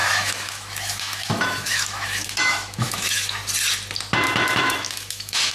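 Fenugreek seeds tipped into hot oil in a nonstick frying pan and stirred with a wooden spatula: a light sizzle under repeated taps and scrapes of the spatula against the pan.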